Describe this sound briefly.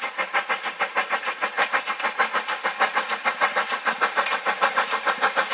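Steam locomotive working a goods train toward the listener, its exhaust beating in a steady, even rhythm that grows steadily louder as it approaches.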